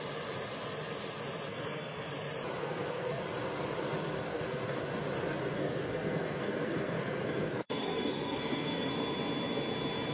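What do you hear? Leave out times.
AH-64 Apache helicopter's twin turbine engines and rotor running steadily, with strong low tones.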